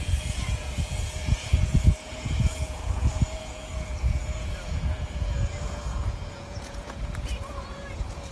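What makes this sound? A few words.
wind noise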